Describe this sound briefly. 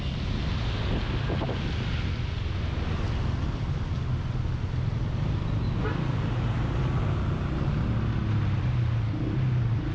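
Motorbike riding along a wet road: steady engine and road noise with a heavy low rumble of wind on the microphone.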